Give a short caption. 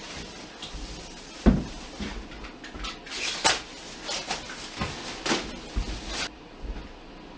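Clear plastic stretch wrap being pulled and peeled off a large cardboard shipping box, crackling and rustling in short bursts. A few dull thumps against the box.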